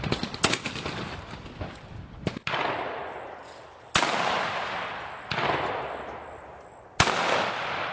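Shotgun shots fired at clay targets, about six in a row spaced a second or two apart, each loud crack followed by a long fading echo.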